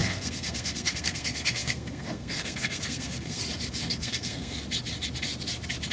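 Paintbrush scrubbing paint onto paper in quick back-and-forth strokes, faint and scratchy, with a brief pause about two seconds in.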